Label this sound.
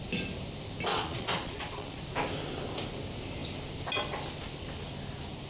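cutlery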